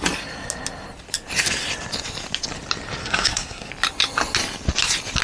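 Irregular small clicks and scrapes of a screwdriver and loose parts on a Stromberg 175CD carburettor body as it is taken apart by hand, with a few sharper clicks in the second half.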